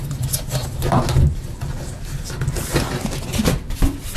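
Handling noise from lifting a smartphone and its packaging out of a box: scattered light taps and knocks, with a brief rustle of packaging.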